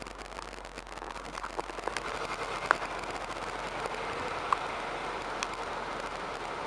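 Steady road and traffic noise from a car moving slowly down a city street, a hiss with no clear engine note. A few sharp clicks cut in, the loudest about three seconds in.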